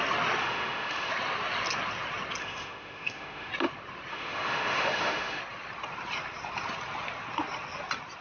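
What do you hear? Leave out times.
Sea waves washing on the shore as a steady hiss that swells and eases.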